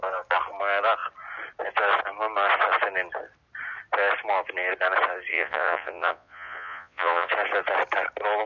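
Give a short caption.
A man speaking Azerbaijani over a telephone line, the voice thin and narrow in range.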